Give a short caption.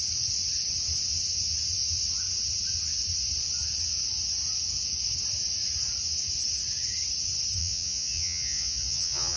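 A steady, high-pitched insect chorus that does not change.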